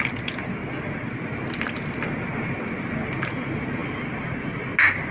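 Lemon juice poured from a small stainless-steel cup onto spice powders in a steel plate, with a few light ticks. About four and a half seconds in comes one sharp, ringing metallic clink.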